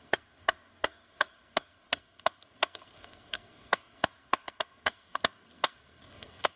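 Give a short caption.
Batoning: a baton striking the spine of a Farson hatchet, driving its blade down through a small upright stick of wood.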